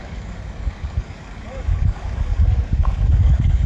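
Wind buffeting the microphone: a gusty low rumble that grows stronger about halfway in, with faint distant voices.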